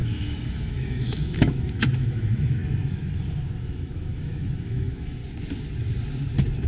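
Auto show exhibition hall ambience: a steady low rumble of indistinct crowd noise. Two sharp clicks come close together about one and a half seconds in, and another comes near the end.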